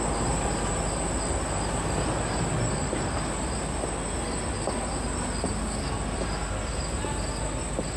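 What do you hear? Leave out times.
Cricket chirping from the nature soundscape piped into the ship's Central Park garden: a steady high trill with evenly pulsing chirps, over a low steady hum.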